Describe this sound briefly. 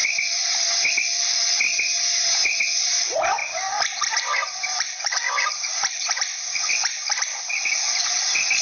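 Quail calling: short chirping notes repeated in runs.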